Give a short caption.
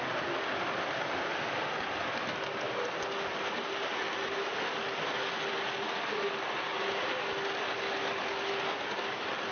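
7mm-gauge model steam locomotive No. 35021 running along the track: a steady, dense mechanical clatter of wheels and gearing, with a faint whine that comes and goes.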